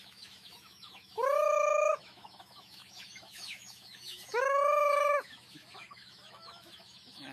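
A flock of chickens clucking as they feed on scattered rice grain. Two loud, drawn-out calls ring out, about one and a half seconds in and again about four and a half seconds in.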